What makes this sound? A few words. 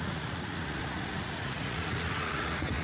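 siren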